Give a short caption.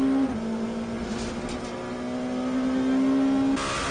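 Rally car engine heard from inside the cabin, accelerating hard.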